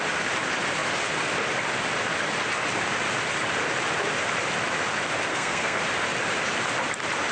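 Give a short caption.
Hail and heavy rain pelting the ground in a dense, steady hiss.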